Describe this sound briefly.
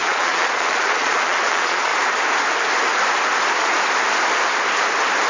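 A large audience applauding steadily, many hands clapping at once in a dense, even wash that holds at one level throughout.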